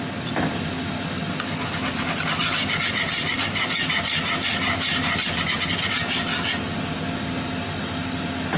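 Wire whisk scraping around a black iron pan of sauce in quick, even strokes, from about one and a half seconds in for about five seconds, over a steady low hum.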